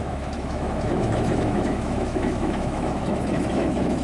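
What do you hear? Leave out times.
Hino 500 FM320TI tractor truck's diesel engine running as it tows an empty lowboy trailer along a dirt road.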